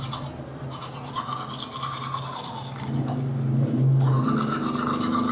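Manual toothbrush scrubbing teeth in quick back-and-forth strokes, with a low steady hum underneath that swells about two-thirds of the way in.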